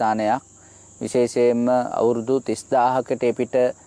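A man narrating in Sinhala, with a short pause about half a second in. A steady high-pitched whine runs unchanged beneath the voice.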